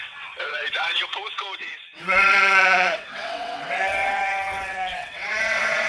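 Three drawn-out sheep-like bleats, 'baa', each about a second long, following some faint talk in the first two seconds.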